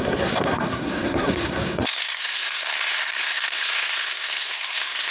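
Katadyn Hiker Pro hand-operated filter pump being worked: faint plastic clicks of the pump strokes and crinkling of the soft plastic filter pouch. About two seconds in, the sound thins abruptly to a faint crackly hiss with rapid small ticks.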